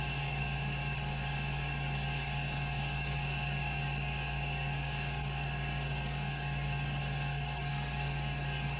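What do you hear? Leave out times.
Rodime RO252 10 MB hard drive spinning at 3600 rpm while its stepper-driven band actuator seeks track after track in a seek-time test, making a steady mechanical hum.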